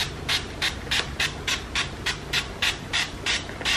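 Finger-pump spray bottle of L'Oréal Elvive Hyaluron Plump leave-in spray misting onto curly hair in quick repeated pumps, about three or four short sprays a second.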